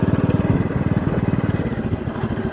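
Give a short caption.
Motorcycle engine running steadily along a road.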